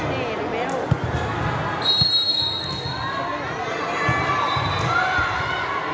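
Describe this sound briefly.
Volleyball being played in an echoing sports hall, with players and spectators shouting throughout.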